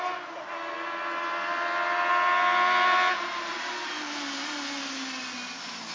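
A 1300 cc touring race car's engine accelerating, its pitch climbing, then lifting off sharply about three seconds in and slowing for the corner, the note falling. Tyres hiss through spray on the wet track.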